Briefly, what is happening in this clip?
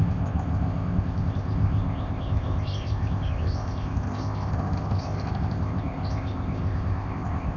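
Outdoor ambience.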